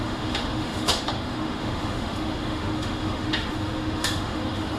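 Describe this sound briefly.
A knife clinking and scraping against a metal muffin tin as baked pies are prised out onto a wire cooling rack: a scattering of light metallic clinks.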